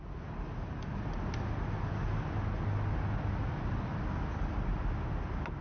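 A car's sun visor being handled, giving a few light clicks and a sharper click near the end, over a steady low rumble.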